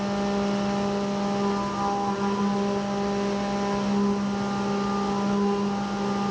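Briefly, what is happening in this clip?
CNC vertical mill's end mill cutting a pocket on a traditional 2.5D racetrack toolpath: a loud, steady cutting tone with a strong low hum and its overtones over the hiss of the cut and flying chips, wavering slightly now and then.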